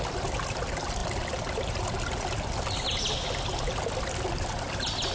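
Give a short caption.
Steady running-water noise like a stream.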